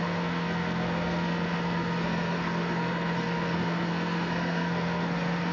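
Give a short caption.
Ducati Multistrada V2S motorcycle's V-twin engine running at a steady engine speed, its note holding one unchanging pitch throughout.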